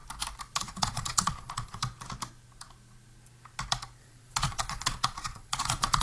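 Typing on a computer keyboard: quick runs of key clicks, pausing for a second or two about halfway through before resuming. A low steady hum sits underneath.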